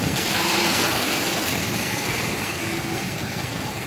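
Rain and traffic on a wet city street: a steady hiss that swells about half a second in and then slowly fades.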